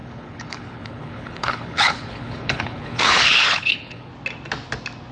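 A cordless power driver runs for under a second a little after three seconds in, backing out one of the 13 mm bolts on a TH350 transmission's front pump. Light metallic clicks and clinks from handling the tool and parts come before and after it.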